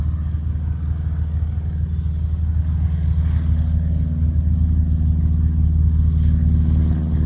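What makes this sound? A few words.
propeller airplane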